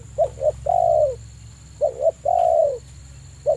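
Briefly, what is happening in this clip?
Spotted dove cooing.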